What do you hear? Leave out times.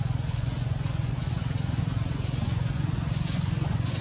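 A small engine running steadily with a low hum.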